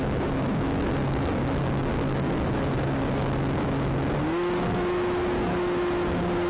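Electric motors and propellers of a Twin Demon model plane, heard from its onboard camera under heavy wind rush that overloads the microphone. The steady propeller hum steps up in pitch about two-thirds of the way through as the plane pulls up into a climb.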